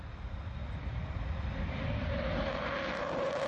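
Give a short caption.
Jet aircraft flying past.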